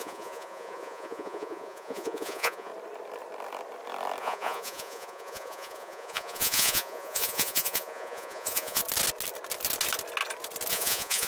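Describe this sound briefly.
Scattered sharp clicks and scrapes of spray-paint cans and tools being handled.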